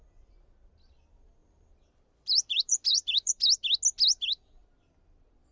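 Cinereous tit singing: a quick run of repeated high two-note phrases, lasting about two seconds and starting about two seconds in.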